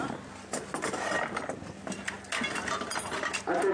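An irregular run of sharp metallic clinks and knocks from spanners and tractor parts being handled as a Ferguson 20 tractor is assembled by hand, thickest in the second half, with voices in the background.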